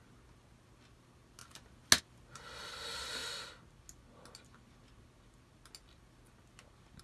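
Computer mouse clicking several times, with one sharp, loud click about two seconds in. Right after it comes a hiss lasting about a second.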